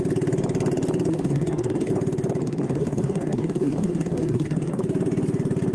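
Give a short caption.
Engine of a motorized outrigger boat running steadily under way: one loud, unchanging drone.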